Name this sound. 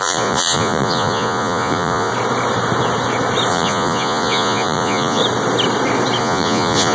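bee swarm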